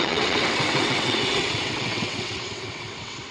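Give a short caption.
Diesel railbus passing close by.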